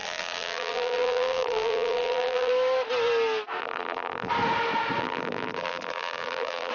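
Single-seater race car accelerating hard out of a hairpin taken in second gear, its engine revving up with upshifts about a second and a half and about three and a half seconds in. It then climbs away and sounds more distant.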